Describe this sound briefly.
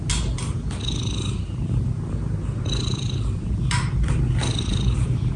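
Cat purring: a steady low rumble with a soft breathy pulse in a regular rhythm, broken by a few light knocks.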